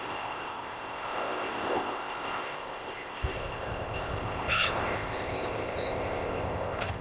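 Sea waves washing against a rocky shore, with low wind rumble on the microphone coming in about halfway through. A short high call sounds about four and a half seconds in.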